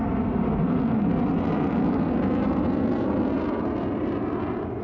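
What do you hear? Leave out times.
F-16 Fighting Falcon jet flying past during a demonstration turn.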